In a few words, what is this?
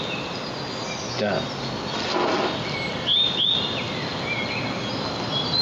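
bird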